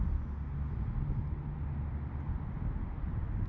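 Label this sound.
wind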